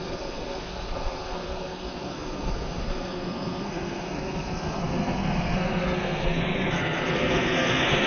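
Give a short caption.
Quadcopter's electric motors and propellers whirring steadily, heard through the camera it carries.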